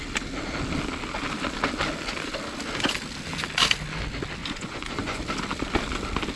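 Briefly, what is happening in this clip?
Transition Patrol full-suspension mountain bike riding fast down a dirt trail: a steady rumble of tyres on the ground, with frequent clicks and knocks of the bike rattling over roots and rocks.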